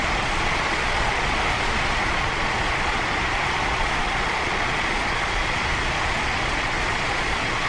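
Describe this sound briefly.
Running noise of a JR 521 series electric multiple unit travelling at steady speed: an even rumble and hiss of wheels on rail.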